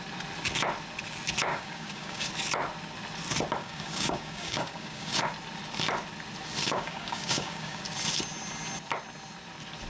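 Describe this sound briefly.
Kitchen knife chopping on a wooden cutting board.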